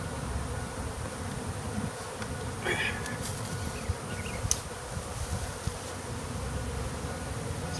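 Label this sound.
honey bees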